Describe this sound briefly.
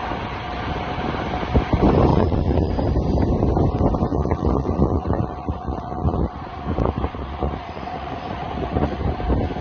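Wind buffeting the microphone of a camera carried on a bicycle descending at speed, with a steady rumble of tyres on asphalt.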